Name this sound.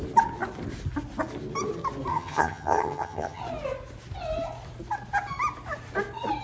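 puppy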